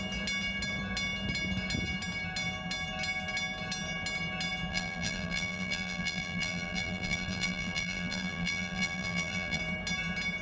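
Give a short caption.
Diesel locomotive's bell ringing continuously with rapid repeated strikes as the locomotive approaches slowly, its diesel engine running low underneath.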